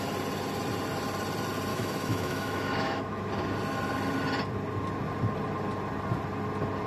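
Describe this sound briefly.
Wood lathe spinning a wooden spindle while a hand-held turning chisel cuts into it: a steady scraping over the running lathe, with a few brief clicks.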